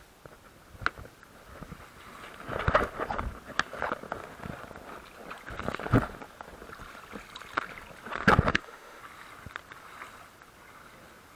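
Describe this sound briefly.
Handling noise on a carried action camera: irregular clicks, knocks and rubbing as it is moved over rough coral rock.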